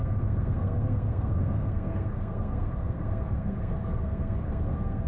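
Taiwan Railways DR3000 diesel multiple unit running along the line: a steady low rumble with a constant whine over it and faint scattered ticks.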